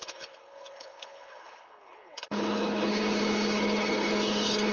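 A few faint handling clicks, then, after a cut about halfway through, a jointer's motor and cutterhead running steadily with an even hum and no wood being fed.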